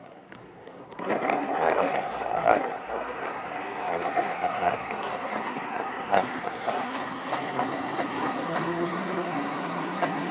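Countertop blender switched on about half a second in, blending a liquid dressing with garlic, chilies and dried shrimp: choppy and clattering at first, then a steady whir. Past the middle the motor's pitch climbs and then holds.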